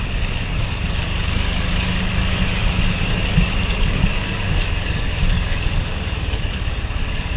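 Steady low wind rumble on the microphone over the running noise of a slow-moving open vehicle, with a faint steady high whine and a few light ticks.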